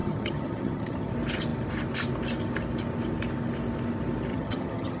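Eating noises from crab picked and eaten by hand: a handful of soft, scattered clicks and smacks of fingers and mouth, over a faint steady hum.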